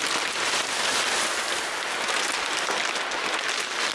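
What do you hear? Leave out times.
Close, dense rustling and crackling from a large black plastic sack being handled and dry twigs being worked by hand, in many small uneven crackles.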